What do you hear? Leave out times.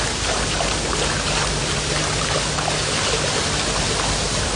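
Water splashing and lapping as a German Shorthaired Pointer swims through shallow, snag-filled water on a retrieve, with a couple of sharper splashes, over a steady low hum.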